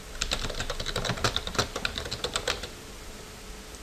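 Typing on a computer keyboard: a quick run of keystrokes lasting about two and a half seconds, then it stops.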